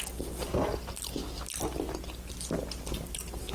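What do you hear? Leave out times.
Close-miked chewing and wet mouth sounds of a person eating poutine, fries in gravy, with irregular sharp clicks and ticks throughout and the occasional tap of a fork in the bowl.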